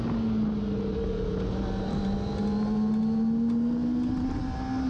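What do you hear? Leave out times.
Kawasaki ZX-6R inline-four engine heard from on board, its pitch rising and falling again and again as the throttle is rolled on and off, over steady wind noise on the microphone.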